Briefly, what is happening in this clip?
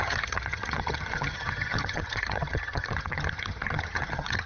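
Mountain bike riding a wet, muddy singletrack in heavy rain: steady rain noise with a constant stream of small clicks and knocks from the bike on the rough trail, over a low rumble.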